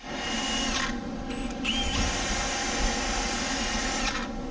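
Cordless drill spinning a sanding pad against the metal flange of an exhaust header, scuffing the gasket surface clean. It runs in a steady whir for about four seconds and stops near the end.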